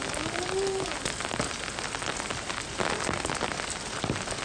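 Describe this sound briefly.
Steady rain falling, with a constant hiss and many separate drops and drips ticking throughout.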